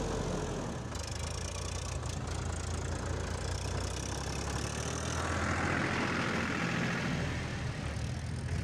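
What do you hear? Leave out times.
Two diesel tractor engines, a Farmtrac and a Mahindra, running under load as they pull loaded trolleys.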